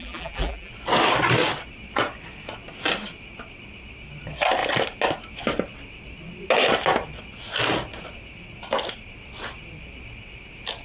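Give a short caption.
Metal spoon scraping and scooping moist potting soil out of a metal basin and dropping it into a plastic pot.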